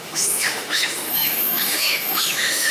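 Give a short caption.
Long-tailed macaques screeching.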